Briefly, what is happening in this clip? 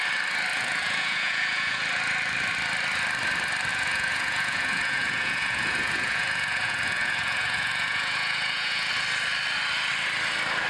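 Vintage Mott hammer knife (flail) mower running.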